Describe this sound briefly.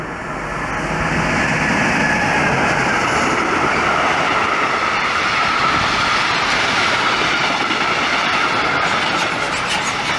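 Long freight train passing close by at speed behind an electric locomotive: loud, steady rolling of wagon wheels on the rails with a clattering rhythm over the rail joints.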